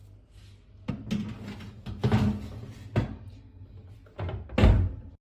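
Knocks and clatter as a tray of foil cake cups is slid onto a rack of an electric oven, then the oven door shut with the loudest thud about four and a half seconds in. The sound cuts off abruptly right after.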